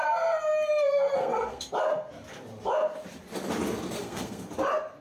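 A dog gives one long howl that falls in pitch, then barks several times.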